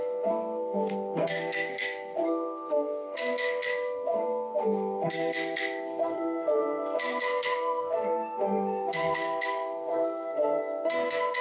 Ein musikalischer Abend der Schüler der Blücherschule Wiesbaden.
Wiesbaden, Germany